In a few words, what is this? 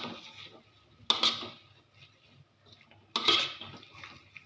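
spatula on wok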